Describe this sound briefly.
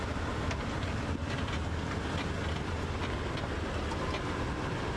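Jeep running slowly over a rough off-road trail: a steady low engine and tyre rumble with a few light scattered knocks.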